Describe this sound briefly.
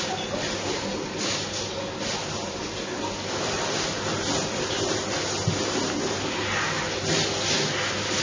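Water spraying from a handheld shower head into a stainless-steel bathtub as it is rinsed and cleaned, a steady hiss of spray rising and falling.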